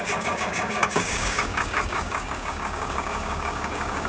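Diesel truck engine starting from cold on starter fluid: it turns over and fires in uneven beats, then catches about two seconds in and runs on at a steady, knocking idle.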